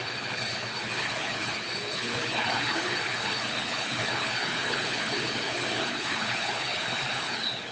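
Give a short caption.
Deerma corded stick vacuum cleaner running steadily.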